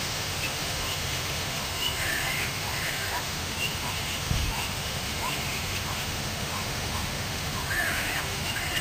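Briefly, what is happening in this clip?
Bird calls.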